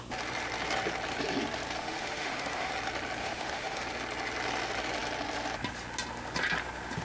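West Bend Stir Crazy electric popcorn popper heating kernels in oil: a steady sizzling hiss and hum with a few faint ticks. About five and a half seconds in it gives way to a few sharp clicks and knocks.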